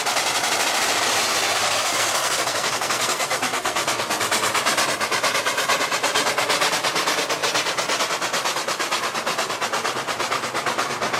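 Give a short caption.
Coal-fired steam locomotive working hard, with rapid exhaust chuffs running together into a loud continuous hiss and rumble.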